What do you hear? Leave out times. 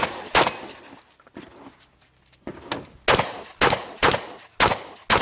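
Baikal MP-153 semi-automatic shotgun fired in quick strings.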